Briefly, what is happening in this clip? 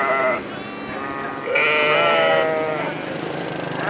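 Sheep bleating: three drawn-out bleats.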